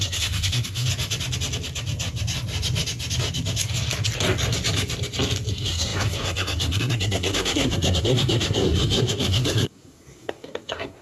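Hand sanding by fingertip inside a shallow round recess in a wooden chessboard frame: fast, steady back-and-forth rubbing that cuts off suddenly about nine and a half seconds in, followed by a few light taps.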